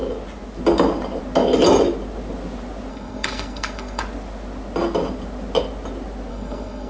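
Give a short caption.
Raw eggs being set one by one into a glass jar: scattered light clinks and taps of eggshell against glass.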